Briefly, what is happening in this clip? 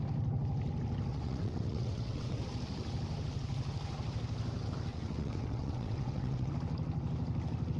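Wooden fishing boat under way: its engine runs steadily underneath the rush and splash of the bow wave along the hull, with wind buffeting the microphone.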